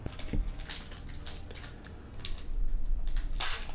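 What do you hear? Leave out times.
Pokémon trading cards and a foil booster-pack wrapper being handled.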